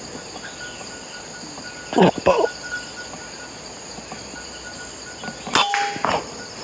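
A PCP air rifle fires twice, two sharp cracks about three and a half seconds apart, the second the louder, over a steady high drone of forest insects.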